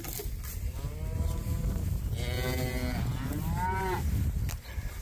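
Cattle mooing: three calls, a faint one about half a second in, a longer, stronger one in the middle, and a shorter one that rises and falls in pitch soon after.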